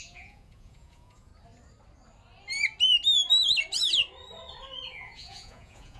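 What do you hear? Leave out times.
Oriental magpie-robin singing.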